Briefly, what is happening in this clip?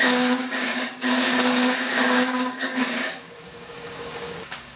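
Hollowing tool's straight cutter cutting into a spinning wooden hollow form on a lathe, hogging out wood in a loud steady scraping hiss.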